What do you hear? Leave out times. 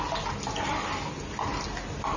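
Steel ladle stirring thick, boiling curry in an aluminium pot, with a few light clinks of the ladle against the pot.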